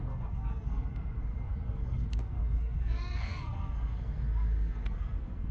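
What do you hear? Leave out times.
Indistinct distant voices calling out across an open field over a steady low rumble of outdoor background noise, with a few faint knocks.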